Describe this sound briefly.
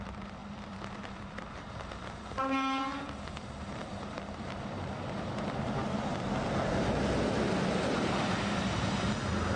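Heavy lorries and a large motorhome passing one after another on a wet road.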